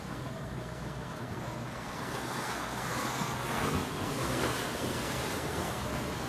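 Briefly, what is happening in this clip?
Wind buffeting the microphone over the wash of river water and boat wakes, with a low steady engine hum underneath.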